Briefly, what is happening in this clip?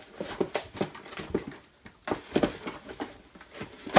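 Cardboard box being opened by gloved hands: flaps pulled and torn, with rustling and scattered knocks and scrapes.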